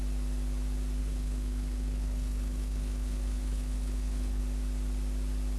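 Steady low hum with several fainter higher tones above it, unchanging; nothing else stands out.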